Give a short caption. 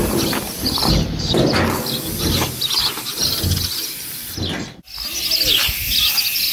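Small birds chirping rapidly and repeatedly.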